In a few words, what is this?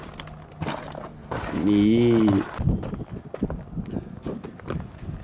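footsteps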